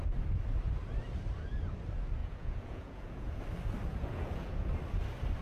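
Sea waves splashing against and breaking over a small motorboat's hull in rough water, with strong wind buffeting the microphone in gusts.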